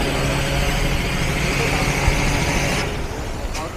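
A machine engine running steadily, a low hum with a hissing whine above it, which drops away about three seconds in.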